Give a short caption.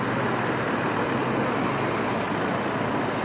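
Road traffic: car engines and tyres on the road.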